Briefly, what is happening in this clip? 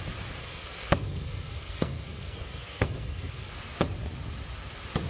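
Fireworks display.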